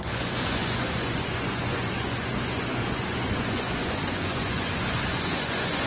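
Steady hiss of water spraying, with a German Shepherd puppy jumping at the spray.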